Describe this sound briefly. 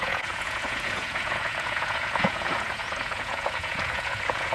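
Whole battered chickens deep-frying in hot oil in a large iron wok, the oil sizzling and bubbling.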